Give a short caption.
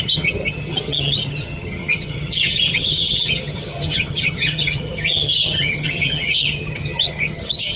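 Young chickens cheeping while they peck at feed on a concrete floor.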